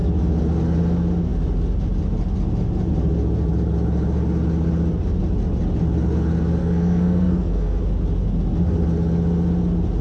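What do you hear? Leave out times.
Vintage modified race car's engine running, heard from inside the cockpit.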